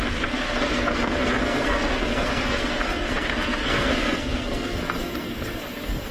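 Steady wind rush on an action camera's microphone mixed with tyre and trail noise from an e-mountain bike being ridden.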